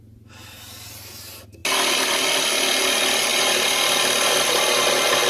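A light scraping on wood, then a corded electric jigsaw starts abruptly about two seconds in and runs steadily, cutting through a pine board for about four seconds before the sound cuts off suddenly.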